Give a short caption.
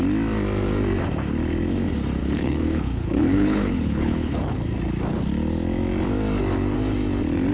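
Kawasaki KX450F single-cylinder four-stroke dirt bike engine running hard under riding, its pitch rising and falling again and again as the throttle opens and closes.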